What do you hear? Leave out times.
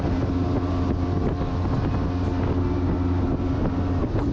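Bratt jet boat's engine running steadily at speed under way.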